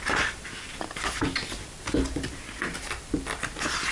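Pages of a paper booklet being turned and handled: a string of short, irregular rustles and taps.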